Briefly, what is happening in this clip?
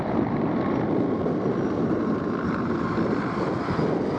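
A formation of military helicopters, Mi-8s among them, flying past: a steady heavy rotor and turbine noise with a high turbine whine.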